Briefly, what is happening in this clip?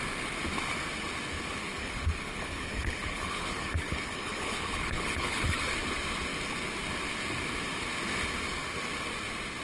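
Whitewater rapids rushing past a kayak as a steady wash of water.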